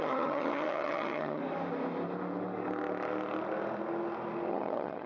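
Lexus LFA's V10 engine accelerating past. Its note climbs in pitch over the first second or so, then falls lower and fades gradually as the car moves away.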